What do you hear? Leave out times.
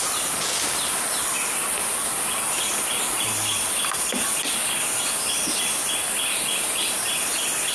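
Forest ambience: a steady high insect drone.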